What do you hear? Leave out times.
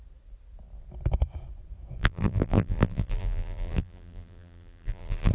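Muffled low rumbling of water heard through an underwater camera's housing, broken by two spells of sharp knocks and scrapes against the housing.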